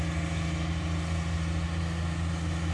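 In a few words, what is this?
lawn mower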